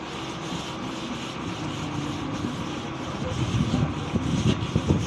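A long-handled brush scrubbing a corrugated steel fence in quick repeated strokes, about three or four a second, over the steady low rumble of a vehicle engine.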